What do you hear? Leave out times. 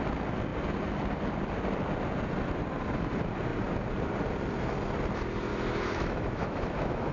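Motorcycle riding in traffic: the engine runs under a steady rush of wind and road noise.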